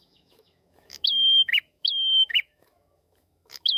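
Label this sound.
tailorbird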